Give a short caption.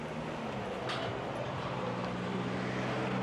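A motor vehicle's engine running with a low steady hum, growing louder as it draws nearer.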